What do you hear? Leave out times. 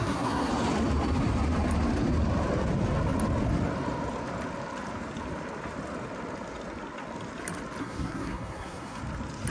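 Wind buffeting the microphone and street noise during a bicycle ride.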